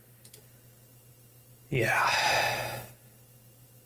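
A man's voice lets out one long, breathy, sighed "yeah" about two seconds in, loud at first and trailing off over about a second. A faint steady low hum sits underneath.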